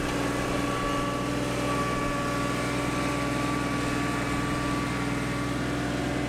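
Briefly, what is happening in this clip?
John Deere 2025R compact tractor's three-cylinder diesel engine running steadily while working the backhoe, its pitch dipping slightly now and then.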